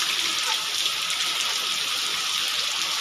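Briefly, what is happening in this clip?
Steady rain falling and spattering on wet ground.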